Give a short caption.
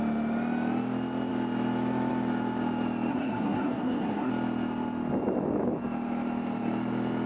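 Kawasaki Brute Force 750 ATV's V-twin engine running steadily while riding a snowy trail, with small changes in pitch as the throttle varies.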